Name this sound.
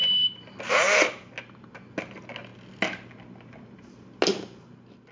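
toy truck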